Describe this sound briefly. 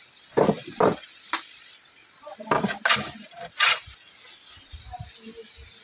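Heavy teak planks knocking together as a loose board is lifted and set down on the edge of the board below, about seven sharp wooden knocks at irregular intervals.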